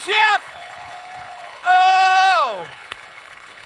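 Audience applauding, with a voice whooping twice right at the start and then giving one long held whoop about two seconds in that slides down in pitch as it ends.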